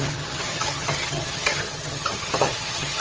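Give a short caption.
Beef and green vegetables sizzling as they are stir-fried in a wok, with a metal spatula repeatedly scraping and clanking against the pan in short bursts of strokes.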